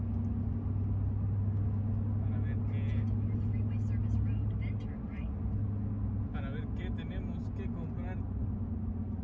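Steady road and engine drone inside a moving car's cabin, with a strong low hum that eases about six seconds in as the car slows leaving the freeway.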